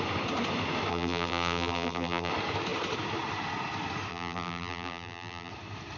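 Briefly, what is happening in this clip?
GEK-class diesel-electric locomotive 4036 gives a short horn blast.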